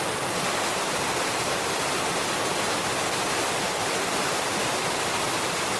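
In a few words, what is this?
stream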